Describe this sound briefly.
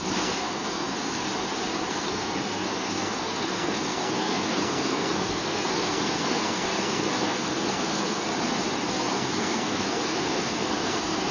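Automatic rollover car wash at work: a steady hiss of water spray and the whirr of its rotating brushes.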